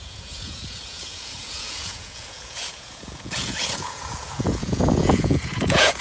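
Arrma Typhon 6S electric RC buggy running on a 4S LiPo: its brushless motor and tyres are heard across grass at first. About halfway through it gets much louder as the buggy comes up close onto concrete, with a couple of sharp scuffs.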